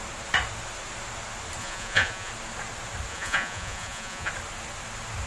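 A few faint, sharp clicks, about four, unevenly spaced, as a pencil and a metal straightedge are handled on a wooden plank while marking out a cutting line.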